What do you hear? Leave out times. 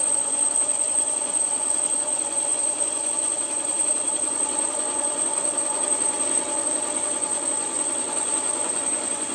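Milling machine running a gear cutter through a gear blank held in a dividing head, cutting a tooth space at half depth: a steady motor hum with a constant high whine.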